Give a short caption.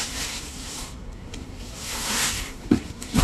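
Fabric dust bag rustling and swishing as it is handled and pulled open.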